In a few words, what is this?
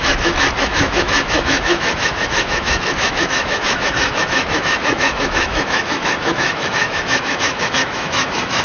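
hand saw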